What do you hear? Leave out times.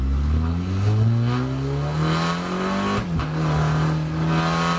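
SEAT Leon Supercopa race car's turbocharged four-cylinder engine, heard from inside the cockpit.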